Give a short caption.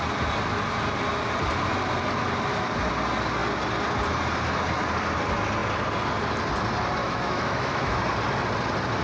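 Citrus washing and grading machine running: a steady, loud mechanical drone with the hiss of water sprays over the fruit.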